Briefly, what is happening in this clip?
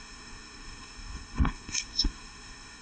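Computer keyboard and mouse clicks: faint key taps as a password is typed.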